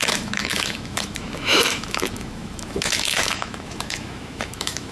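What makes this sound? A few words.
card pack wrapper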